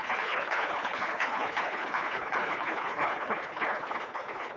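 Audience applauding: dense clapping that slowly dies down over the last couple of seconds.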